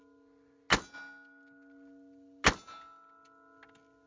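Two pistol shots fired from inside a car, about two seconds apart, each followed by the lingering ring of a struck steel target plate.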